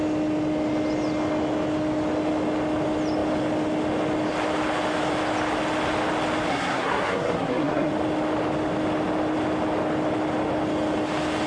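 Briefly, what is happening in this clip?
Electric motor and propeller of a homemade radio-controlled airplane running at a steady, unchanging pitch in flight, with a rush of air beneath it.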